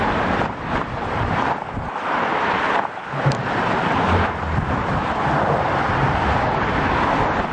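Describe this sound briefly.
A moving pickup truck in city traffic, heard with the window open.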